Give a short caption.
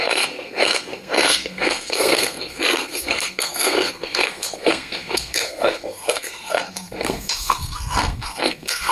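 Close-miked biting and chewing of freezer frost: a dense, continuous run of crisp crunches as a chunk of packed frost is bitten and crushed between the teeth.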